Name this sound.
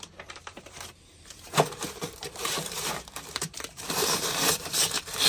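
plastic bags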